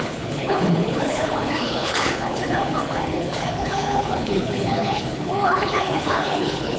Calabuso North, Tagaytay, Cavite, Filippinerna - Tagaytay People´s Park in the Sky #2
Tourists, swallows and market vendors at the unfinished mansion (palace in the Sky) from the Marcos period in the eighties, now a tourist attraction with widespread views from the top of the inactive stratovulcano Mount Sungay (or Mount Gonzales). Recorded in the stairway between 1st floor and ground floor. WLD 2016